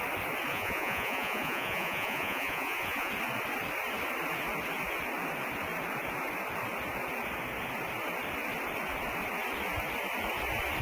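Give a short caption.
Steady static hiss from the nest webcam's audio feed, even throughout.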